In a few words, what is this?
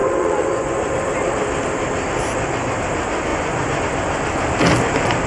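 steam locomotive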